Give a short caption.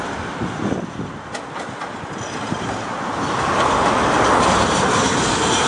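Two-car Tatra T3SU tram train passing along its tracks: the wheels run on the rails.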